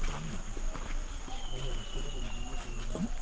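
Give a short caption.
Indistinct talk of several people in the background, with scattered clicks and footsteps on dirt over a steady low rumble.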